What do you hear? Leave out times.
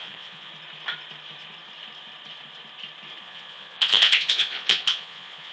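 Homemade cone log splitter, a threaded steel cone turned by a 0.75 kW three-phase electric motor through a 1:3 gear, running with a steady hum and whine. Wood pressed onto the cone cracks and splits in about five loud, sharp bursts, the machine's pitch dropping briefly as it bites.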